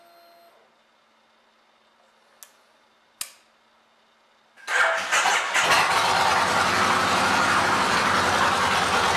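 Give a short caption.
Kawasaki Vulcan 1600 Mean Streak's V-twin engine being started: a couple of faint clicks.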